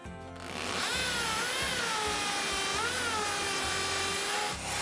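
Bosch PSB 650 RE electric drill boring a tile bit into a ceramic wall tile: a grinding hiss over a motor whine that wavers in pitch as the load changes. It starts about a second in and dips briefly near the end.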